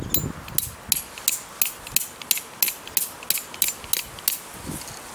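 A run of sharp, evenly spaced taps or knocks, about three a second for some four seconds, with low rumbling noise before and after them.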